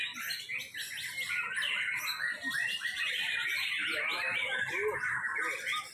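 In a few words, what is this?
songbird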